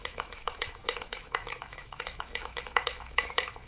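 A spoon stirring a thick homemade banana scrub paste in a small glass bowl, the spoon tapping and scraping against the glass in quick, irregular clicks.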